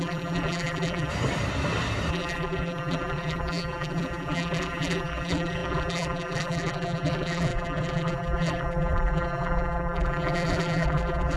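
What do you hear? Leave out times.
Diesel limited-express railcar train (JR Central KiHa 85 series Wide View) running slowly along the tracks, with a steady engine rumble and wheel-on-rail noise.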